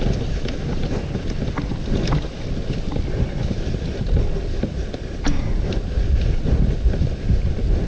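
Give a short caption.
Wind buffeting the microphone as an irregular low rumble, with scattered short knocks and clicks.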